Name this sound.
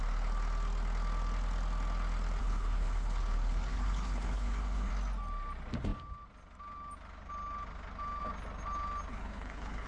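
wheel loader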